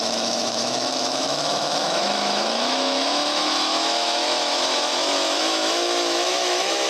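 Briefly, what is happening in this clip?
Modified pulling pickup's engine at full throttle dragging the weight-transfer sled.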